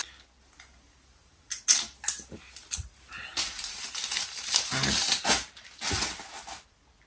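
Gift packaging rustling and crinkling in several short bursts as a necklace is handled and taken out of its wrapping.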